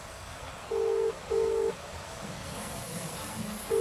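Telephone ringback tone heard through a smartphone's loudspeaker: a double 'ring-ring' about a second in and the next one starting near the end, the sign that the call is ringing at the other end and not yet answered.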